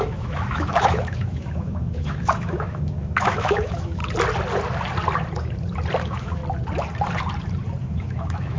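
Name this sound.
water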